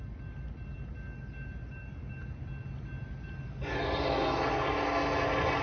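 A low rumble with a faint crossing-signal bell ringing. About four seconds in, the approaching Norfolk Southern SD70ACE locomotive starts blowing its multi-chime air horn, suddenly and loudly, and holds it.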